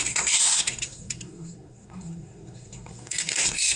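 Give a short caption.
Utility-knife blade scraping old silicone sealant off the joint between a ceramic toilet and the tiles: quick scratching strokes and clicks of the blade on the ceramic.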